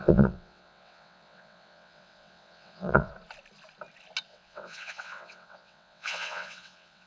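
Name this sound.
kayak paddle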